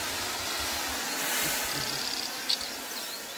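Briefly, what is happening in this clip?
Handheld colour smoke sticks burning with a steady hiss as they pour out coloured smoke.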